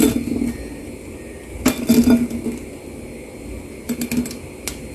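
Soft clicks and taps as boiled chickpeas are tipped from a small glass bowl into a serving dish. They come in three short clusters: at the start, about two seconds in, and about four seconds in.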